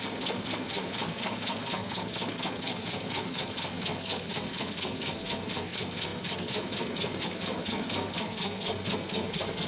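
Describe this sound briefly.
Automated metalworking machine head working along the rim of a stainless steel sink bowl, running with a fast, even, machine-like pulsing.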